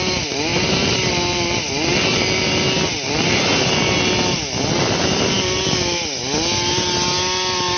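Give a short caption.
Stihl MS 382 two-stroke chainsaw running at high revs while ripping lengthwise along a wooden plank.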